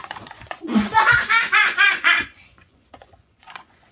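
A child laughing: a run of quick, rhythmic ha-ha pulses lasting about a second and a half, starting about a second in. Light clicks and taps of toys being handled come before and after.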